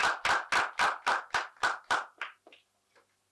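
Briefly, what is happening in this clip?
Applause.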